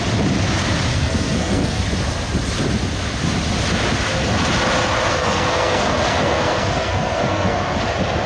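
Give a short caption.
Airbus A330-200 airliner's jet engines running as it rolls out along the runway after landing: a steady loud roar.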